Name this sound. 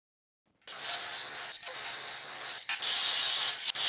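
cut-off wheel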